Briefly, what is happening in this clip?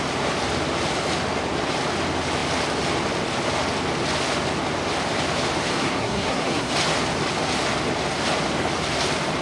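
Small motorboat under way: a steady engine hum under the rush and splash of water along the hull, with wind on the microphone.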